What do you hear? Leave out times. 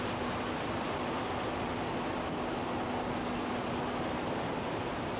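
Steady, loud mechanical rushing noise from running truck machinery, with a faint steady hum under it for most of the time.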